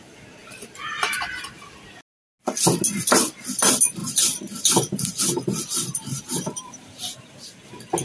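Cumin seeds being ground by hand on a stone grinding slab: the rounded grinding stone scrapes and knocks against the slab in quick, uneven strokes. The grinding starts after a short, faint start.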